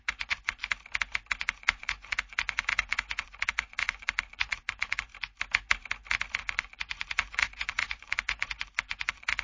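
Computer keyboard typing: fast, irregular key clicks, many a second, without a pause.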